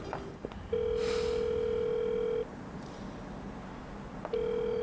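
Telephone ringback tone heard through a mobile phone's earpiece: two long steady beeps, each nearly two seconds, with a pause between, the second starting about four and a half seconds in. The called phone is ringing and has not been picked up.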